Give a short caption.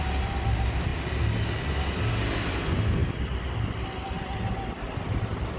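City street traffic.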